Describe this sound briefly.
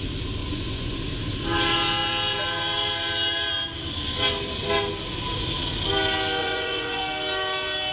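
Canadian Pacific diesel locomotives running past with a steady engine rumble and a high hiss of wheels on rail. After a sudden break, another locomotive's multi-tone air horn sounds the grade-crossing signal: two long blasts, a short one, and a long one, as the train comes through.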